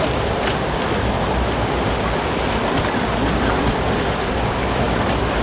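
Fast-flowing river water rushing steadily, a constant even noise with no changes.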